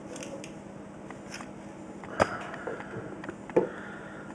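Handheld plastic clamp meters being handled and set down on a carpet: a few light clicks and knocks, with two sharper knocks in the second half.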